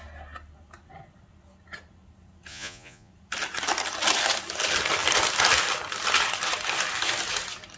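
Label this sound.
tissue paper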